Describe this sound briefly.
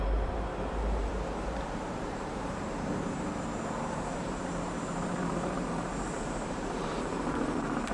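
Norfolk Southern freight train on a sharp mountain curve.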